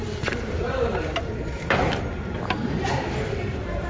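Clicks and knocks of ornaments being handled on a metal store shelf, with one sharp knock about two seconds in, over faint background voices of a shop.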